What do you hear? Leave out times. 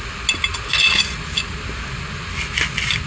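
Steel parking-brake bar being slid into place between drum brake shoes.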